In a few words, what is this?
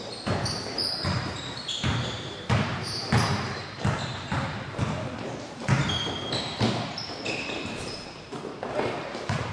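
basketball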